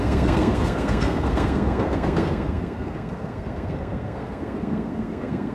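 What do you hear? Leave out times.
Keikyu New 1000 series electric train pulling out of the station.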